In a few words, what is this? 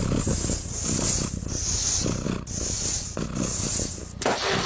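balloon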